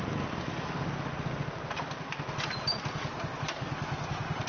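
Motorcycle engine running with a steady low pulsing note, with a few sharp clicks partway through.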